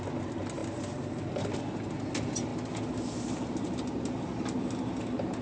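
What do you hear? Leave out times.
Scania truck's diesel engine running as it drives slowly on a gravel quarry road, heard from inside the cab, with cab rattles and knocks over the top.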